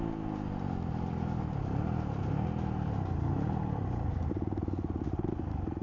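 CFMoto NK250 single-cylinder motorcycle engine heard from the rider's seat, its revs dropping as the bike slows. The engine note then rises and falls a few times, settling into a steady low pulsing near the end.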